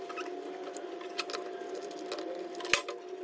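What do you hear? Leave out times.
Scattered light metallic clicks and taps of a saw chain and screwdriver against a chainsaw's guide bar as the chain is fitted.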